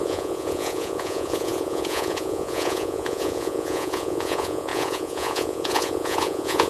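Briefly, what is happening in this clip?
Irregular small clicks and light scrapes of eating from a takeout container, over a steady hum inside a car cabin.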